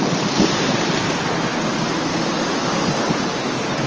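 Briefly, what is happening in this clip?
Road traffic passing close by: a steady rush of engine and tyre noise, with wind buffeting the microphone.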